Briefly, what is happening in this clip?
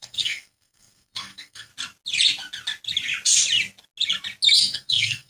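Green origami paper crinkling and crackling as it is folded and creased by hand.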